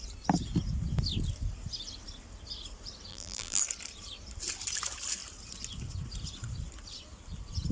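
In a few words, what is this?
water splash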